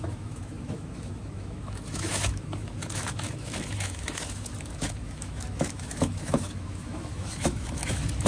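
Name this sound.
tissue paper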